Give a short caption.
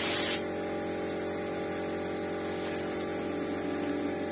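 Gravity-feed compressed-air paint spray gun spraying: a steady hiss in long passes, cut by many brief breaks as the trigger is let go.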